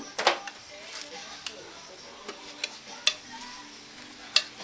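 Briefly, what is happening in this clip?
Metal cooking pots being handled: irregular sharp clanks and knocks of spoons and lids against the pots, over a steady hiss.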